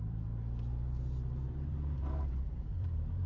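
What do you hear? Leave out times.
Mitsubishi Triton's engine running inside the cab on a slow drive along a sandy bush track.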